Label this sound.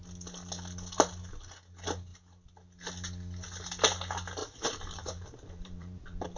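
plastic handling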